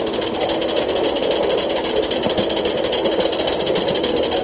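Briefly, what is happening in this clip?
Coal-fired 3.5-inch gauge LBSC Juliet live steam locomotive working hard up a steep grade: a rapid, steady beat of exhaust and running gear.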